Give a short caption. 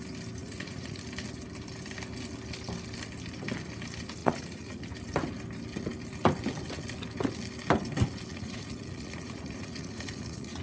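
Chicken pieces sizzling steadily in oil in a frying pan over a charcoal shichirin.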